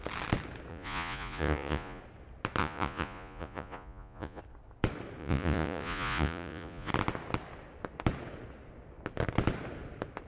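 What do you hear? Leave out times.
WECO consumer firework battery firing shot after shot.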